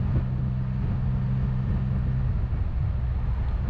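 Can-Am Spyder F3-S three-wheeler's Rotax 1330 ACE inline three-cylinder engine running at a steady cruise, a constant drone mixed with wind and road noise.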